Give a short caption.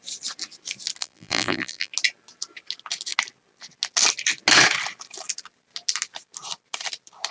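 Football trading cards being handled by hand: cards sliding and flicking against one another and a foil pack wrapper rustling and tearing, in many short scrapes.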